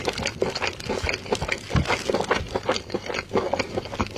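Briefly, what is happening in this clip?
Close-up crunching and chewing of crispy, sauce-glazed fried chicken: a steady stream of crackly chews, with a few louder crunching bites standing out.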